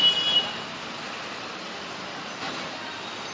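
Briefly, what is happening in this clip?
Steady street traffic noise.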